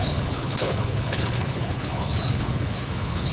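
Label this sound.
munia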